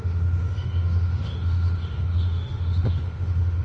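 A small bird chirping a quick run of short rising and falling notes, over a steady low hum, with a single sharp click about three seconds in.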